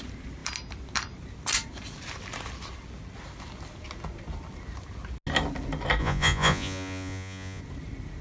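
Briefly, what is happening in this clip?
Metal parts of a drill press head clinking and tapping together as they are fitted by hand: scattered clicks and a few short metallic rings.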